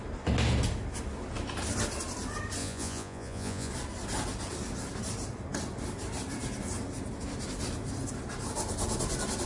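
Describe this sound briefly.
Charcoal stick scratching and rubbing across drawing paper in repeated short strokes.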